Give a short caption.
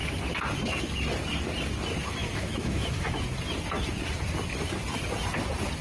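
Sheep tearing and chewing freshly cut grass from a wooden feed trough: irregular crunching clicks.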